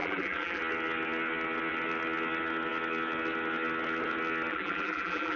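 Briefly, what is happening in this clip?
1996 Bayliner 17-foot runabout's outboard motor running at a steady cruising speed under the rush of water off the hull and wake; the engine holds an even, unchanging note, running smoothly, which the owner calls running great.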